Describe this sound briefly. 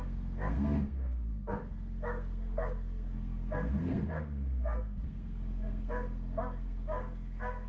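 Mercedes-AMG CLA45's turbocharged 2.0-litre four-cylinder, fitted with a catless (decat) downpipe, idling loudly in neutral with two short throttle blips, heard from inside the cabin.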